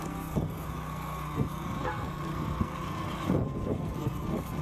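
Motorcycle running along a street, its engine and wind noise on the microphone, with a steady high tone held for about three seconds that stops about three and a half seconds in.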